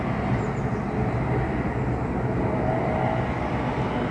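Steady low outdoor background rumble, an even noise without distinct events.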